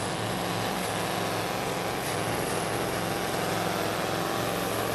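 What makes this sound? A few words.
truck engine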